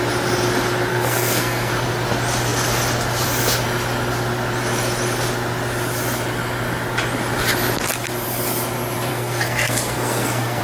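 Steady low electrical hum with a fainter higher tone over it, and a few light clicks about eight seconds in.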